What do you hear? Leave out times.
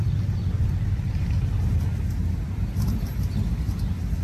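Engines of classic cars and hot rods running at idle as they creep past in a slow line: a steady, deep rumble.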